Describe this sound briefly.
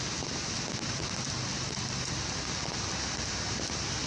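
Rain falling on forest foliage: a steady hiss with many irregular sharp drips striking leaves and branches close by.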